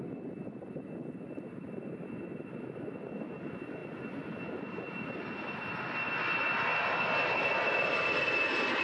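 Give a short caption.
Boeing 747 jet engines at takeoff thrust passing by: a broad roar with a high fan whine, the pitch sliding down as the aircraft goes past at its loudest.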